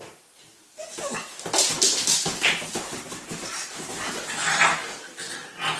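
Two puppies, a Staffordshire bull terrier and a Staffy-cross-husky, play-fighting: short dog vocal sounds mixed with scuffling as they wrestle on a leather sofa. The sounds are irregular and start after a brief lull about half a second in.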